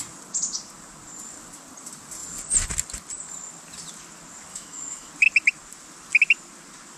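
Carolina wren at a platform seed feeder: a soft thump as it lands near the start, then three quick groups of three sharp ticks as it works at the seed or calls, with a faint high bird chirp early on.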